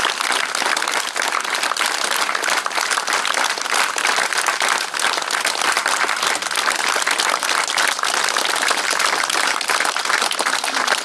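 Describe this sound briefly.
A crowd applauding: many hands clapping together at a steady level.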